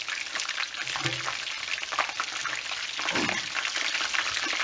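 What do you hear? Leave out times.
Chicken wings frying in hot oil in a cast-iron skillet, as already-cooked wings are put back in to reheat. A steady sizzle full of small crackles and pops.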